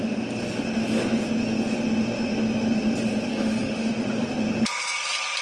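Steady mechanical hum of restaurant kitchen equipment, with faint strokes of a long knife slicing through smoked brisket on a plastic cutting board. About four and a half seconds in, the hum drops out for about a second and a brighter hiss with a high whine takes its place.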